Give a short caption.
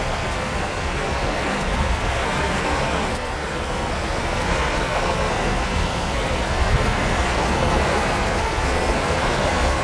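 Rain falling steadily, an even hiss of many drops hitting a surface.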